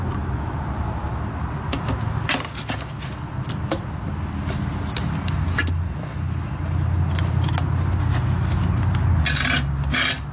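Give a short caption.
Handling noise from a plastic jug and its tubing as drained gear oil is emptied into a container: scattered light clicks.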